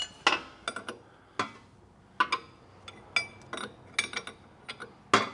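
Wrench clinking against steel hydraulic fittings as each one is checked for tightness: an irregular string of about a dozen sharp metallic clinks, some ringing briefly, the loudest near the end.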